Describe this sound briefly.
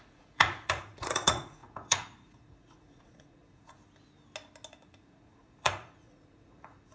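A metal spoon scooping yogurt from a glass jar and knocking against the jar and a glass pitcher: irregular clinks and taps.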